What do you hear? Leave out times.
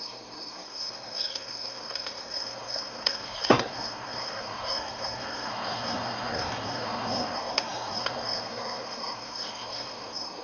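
Wood fire crackling in a metal charcoal retort.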